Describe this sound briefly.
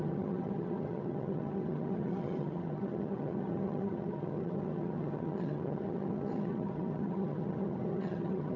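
Played-back recording of two industrial fans used as white noise: a loud, steady drone with several steady hum tones in it.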